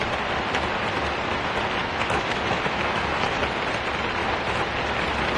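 Steady, faint rain: an even hiss of rainfall with many small drop ticks scattered through it.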